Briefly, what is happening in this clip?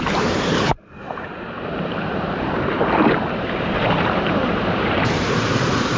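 Mountain stream water rushing steadily and loudly over rocks.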